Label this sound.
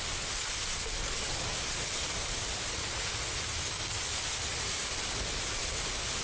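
noise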